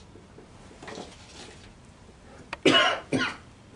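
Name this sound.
cough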